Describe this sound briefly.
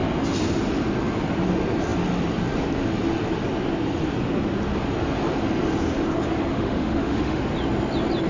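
Duronto Express passenger train rolling slowly through a station: a steady rumble of wheels on rails.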